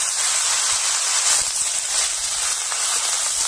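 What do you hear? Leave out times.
Cut water lily (shapla) stems, wet from washing, tipped into hot mustard oil in a large aluminium wok and sizzling: a loud steady hiss that starts suddenly, while a spatula stirs them.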